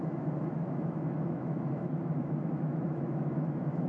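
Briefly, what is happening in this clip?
Steady cabin noise of a jet airliner at cruising altitude: an even, unbroken rush of engine and airflow noise, mostly low and midrange.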